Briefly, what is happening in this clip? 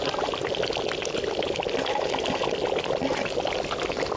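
Thick chicken curry gravy bubbling as it simmers in an open pot, with many small irregular pops.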